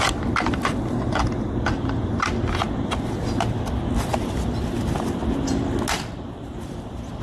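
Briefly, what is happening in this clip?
Sharp, irregular plastic clicks and knocks as a Milwaukee M18 battery and a red plastic battery adapter are handled and slid together.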